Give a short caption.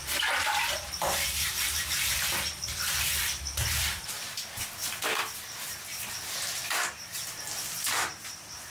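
Bare hands smoothing and patting wet mud plaster on a clay wall and floor.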